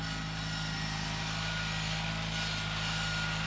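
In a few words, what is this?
garden tractor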